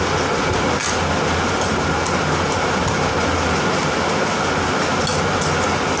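Steady whirring of a room fan with a low hum, and a few faint clicks, about a second in and again near the end, as jewellery is handled.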